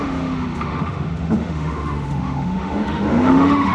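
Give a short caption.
Autocross car sliding through a cone course on wet tarmac.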